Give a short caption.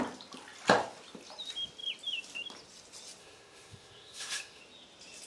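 Scattered sharp knocks and clatters.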